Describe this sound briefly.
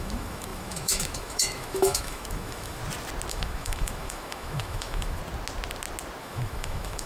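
Scattered light clicks and crackles.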